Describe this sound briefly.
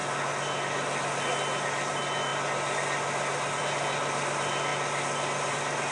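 A smoke alarm beeps faintly and intermittently over a steady low mechanical hum and background noise.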